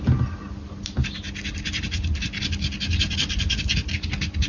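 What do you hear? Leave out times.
A coin scratching the foil coating off a scratch-off poster map in quick, faint back-and-forth strokes.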